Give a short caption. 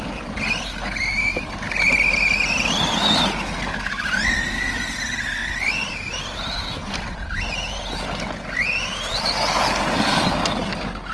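Electric motor of a Redcat Camo TT Pro RC trophy truck whining up in pitch again and again as the throttle is punched, over the noise of its tyres on loose dirt.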